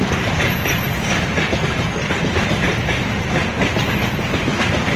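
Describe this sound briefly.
A freight train's grain hopper cars rolling past close by, their wheels clattering steadily over the rails.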